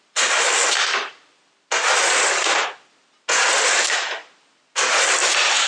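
Wooden sjoel discs slid one after another down a wooden sjoelbak board: four rumbling slides of about a second each, spaced about one and a half seconds apart, each ending in a sharp clack as the disc hits the gates or the discs already there.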